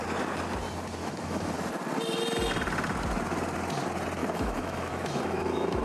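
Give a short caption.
Suzuki Burgman Street 125 scooter being ridden on the road, its 124 cc single-cylinder engine running at a steady hum under an even wash of road noise.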